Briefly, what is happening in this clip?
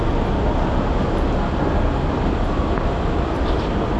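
Steady city street noise: a continuous low rumble of traffic with general urban bustle.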